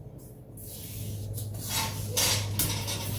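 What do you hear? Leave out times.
Hands and a metal square sliding, scraping and tapping on a taped granite countertop.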